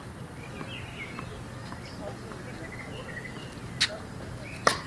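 Mostly near silence with faint bird chirps, then two sharp tennis ball impacts less than a second apart near the end: a racket strike from the far end of the court and the ball's bounce.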